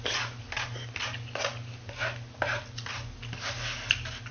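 Close-miked eating from a bowl of cold raw-fish soup: a run of short slurps, spoon clicks and chewing sounds, about three a second, over a steady low hum.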